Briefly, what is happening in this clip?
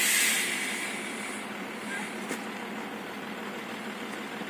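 Loaded diesel truck's engine running steadily as it crawls uphill.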